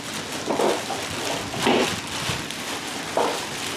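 Clear plastic packaging being handled, crinkling and rustling, with one sharper, louder crinkle about two seconds in and smaller ones near the start and end.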